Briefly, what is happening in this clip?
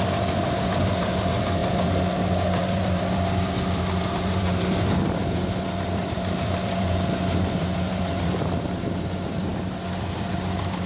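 Kubota combine harvester's diesel engine running steadily under load while cutting and threshing flattened rice.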